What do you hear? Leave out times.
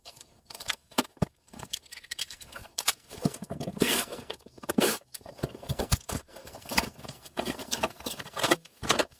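Gloved hands handling an RV power converter and its wiring: an irregular run of clinks, knocks, scrapes and rustling as the unit and cables are moved into place.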